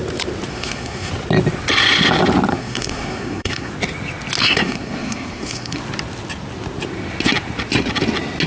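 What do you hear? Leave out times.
Cooking and food-preparation handling sounds: scattered light clicks and knocks of utensils and dishes, with a few short scrapes.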